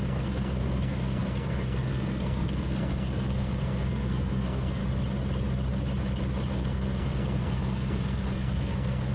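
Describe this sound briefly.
Military helicopter in flight heard from inside its cabin: a loud, steady low drone of engines and rotors, with wind rushing through the open rear ramp.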